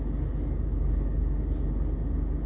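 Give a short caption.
Rear-loader garbage truck's engine running steadily, a low rumble.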